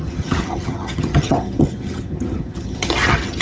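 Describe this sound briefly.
A paperback picture book being handled on a floor mat: soft taps and clicks with a few brief paper rustles as its pages are touched and turned.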